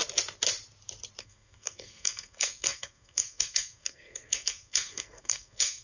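Sharp plastic clicks of a Beyblade Burst World Spriggan being twisted by hand between its spin-direction and attack/defense settings, tight snapping detents. An irregular run of clicks, faint at first and quicker and louder from about two and a half seconds in.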